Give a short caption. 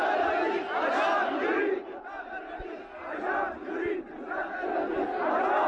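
A large crowd shouting and chanting together, many voices at once with a pulsing rhythm.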